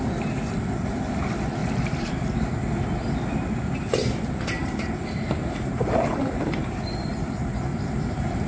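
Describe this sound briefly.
Steady low rumbling noise under a long metal ladle stirring chicken kurma in a large aluminium cooking pot.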